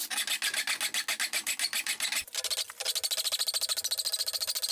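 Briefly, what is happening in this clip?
Hand file rasping along the edge of a metal casting held in a bench vise, in steady back-and-forth strokes that clean off casting marks and flashing.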